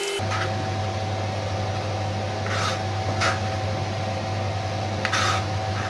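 A steady low mechanical hum runs throughout, with a few short scrapes and taps as sliced carrot strips are moved off a plastic cutting board onto a plate. The quick knife ticks of slicing stop abruptly just after the start.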